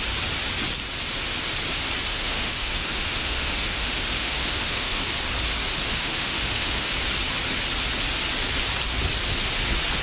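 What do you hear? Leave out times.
A steady, even hiss with no distinct events, holding at the same level throughout.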